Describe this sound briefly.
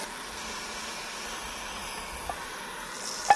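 Food sizzling as it fries in a pan, with a few sharp ticks and pops.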